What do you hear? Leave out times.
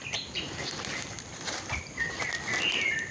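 Footsteps crunching and rustling through dry bamboo leaves and forest litter, faint.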